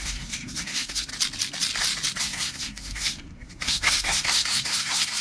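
Hands working barbecue salt over a raw duck: fast, even scratchy strokes, about six a second, with a brief pause about three seconds in.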